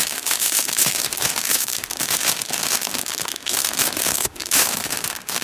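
Plastic packet of Chicken Ramen instant noodles crinkling and rustling as it is handled, with a louder crackle about four seconds in.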